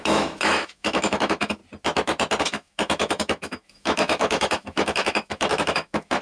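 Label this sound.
hatchet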